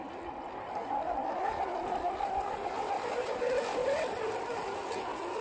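Electric motor and gearbox of a 1/10-scale RC Toyota Land Cruiser crawler whining, the pitch wandering up and down with the throttle, over water churning and splashing as the truck ploughs through a muddy stream.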